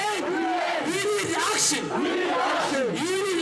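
A man shouting slogans through a megaphone over a crowd, in short, high, rising-and-falling shouts about two a second.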